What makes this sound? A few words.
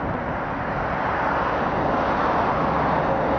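road traffic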